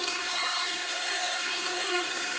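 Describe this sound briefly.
Makita hand router running at full speed with a 12 mm bit, milling a cutout in a wooden board guided by a copy ring along a template. Its steady high whine and the hiss of the bit chewing wood run without a break.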